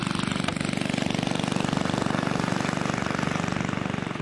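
Small Briggs & Stratton engine on a motorized tricycle running steadily with a rapid pulsing beat, fading out near the end. A single sharp click sounds about a second in.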